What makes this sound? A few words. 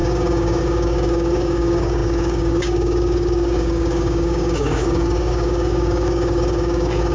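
boat engine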